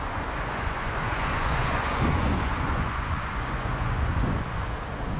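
Street traffic: a car passing by, its noise swelling about one and a half seconds in and fading, over a steady low rumble.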